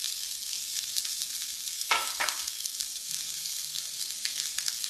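Rice frying in hot oil in a skillet: a steady sizzle with scattered crackles, and two knocks about two seconds in.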